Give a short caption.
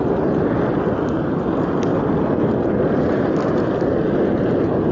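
Kindling fire burning in a coal forge, with sharp pops and crackles.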